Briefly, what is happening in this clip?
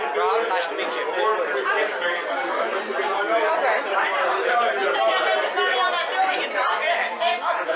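Many people talking at once: indistinct overlapping chatter of a roomful of voices, with no single clear speaker.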